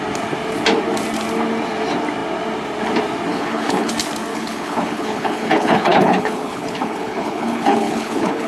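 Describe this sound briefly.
Caterpillar hydraulic excavator's engine and hydraulics running steadily, overlaid by repeated cracking, snapping and crunching as the bucket tears through cassava stems, roots and soil.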